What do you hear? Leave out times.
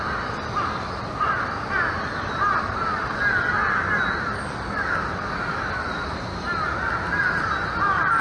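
Many wild birds calling at once: a dense, continuous chatter of short overlapping calls, with a few faint high chirps above it.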